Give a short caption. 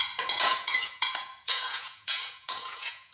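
Metal spoon scraping and clinking rapidly against a metal pan, scooping out the last of the cooked chocolate sauce, with a faint ring from the metal.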